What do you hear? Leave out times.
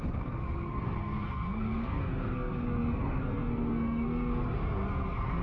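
Drift car's engine revving hard, rising and falling in pitch, with the tyres squealing steadily as the car slides sideways. The squeal breaks off briefly a few times.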